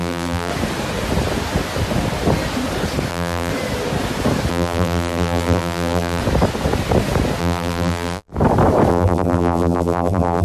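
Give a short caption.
Steady rushing roar of the American Falls and Bridal Veil Falls and the churning river below them, with wind gusting on the microphone throughout.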